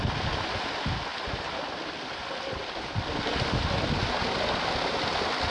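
Steady rain falling on paved ground, an even hiss, with gusts of wind buffeting the microphone as low rumbles. The rain grows a little louder about three seconds in.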